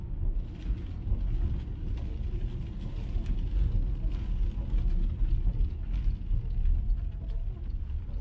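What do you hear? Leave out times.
Cabin sound of an MG ZS EV electric car driving on a rain-soaked road: a steady low rumble of tyres and road noise with no engine note, and scattered light ticks of rain hitting the windscreen as the wipers sweep.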